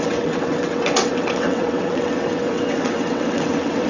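Steady mechanical hum of a kitchen appliance while an electric stove's burner knob is turned down from high to about 7, with one click about a second in.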